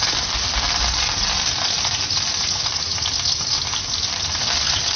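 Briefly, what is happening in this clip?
Sliced onion, garlic, lemongrass and ginger sizzling in hot oil in a wok, loudest just after they go in and gradually dying down, with a wooden spatula stirring and knocking against the wok now and then. This is the aromatics being fried as the base for a curry.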